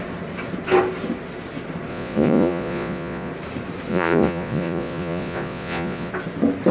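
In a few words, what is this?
spatula scraping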